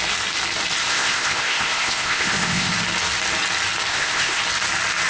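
Wet brinjal (eggplant) pieces, taken straight from salt water, sizzling in hot oil in a frying pan with onions and curry leaves. The sizzle is a steady hiss that eases off near the end.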